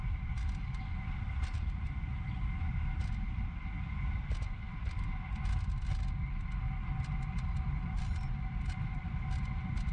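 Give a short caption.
Road bicycle being ridden on asphalt, heard from a handlebar-mounted camera: a steady low rumble of wind and road, a faint steady whine of several high tones, and scattered irregular clicks and ticks.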